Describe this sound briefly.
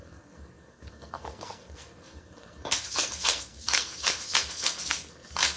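A hand pepper grinder being twisted, crunching black peppercorns.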